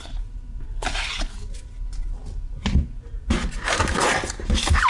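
Crinkling and tearing of a trading-card pack's wrapper as a new pack is handled and opened, with a soft thud about three seconds in.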